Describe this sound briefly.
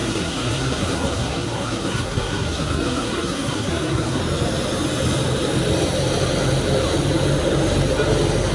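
Metro single-disc rotary scrubbing machine running steadily, its soft brush spinning over a foam-soaked carpet with a constant low motor hum.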